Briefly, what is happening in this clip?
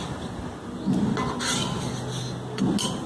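A metal ladle scraping and clinking against a black kadai as thick green dal is stirred, with a few faint, irregularly spaced clinks.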